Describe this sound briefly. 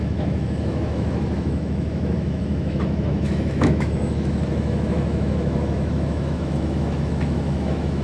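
Automatic wire coiling, tying and packing machine running with a steady hum, with scattered clicks and clunks as it straps a coil of wire and moves it onto the roller conveyor.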